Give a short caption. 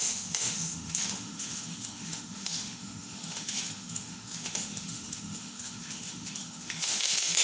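Bubble wrap and a cardboard parcel being cut open with a utility knife: small scrapes, clicks and crinkles of plastic and cardboard.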